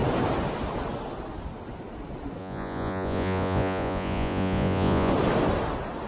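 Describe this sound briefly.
Small ocean waves breaking and washing up a sandy beach.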